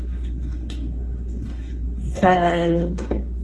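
A woman's voice saying one drawn-out word about two seconds in, most likely one of the numbers she counts as she places stickers. Faint small clicks and rustles come from a sheet of star stickers being handled.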